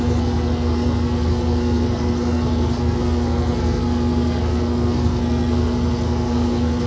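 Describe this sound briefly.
Old top-loading washing machine running mid-cycle, its motor giving a steady, unbroken hum over a low rumble.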